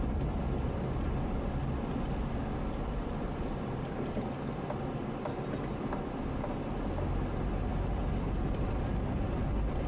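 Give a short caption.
A car driving, its engine and road noise heard from inside the cabin as a steady low rumble.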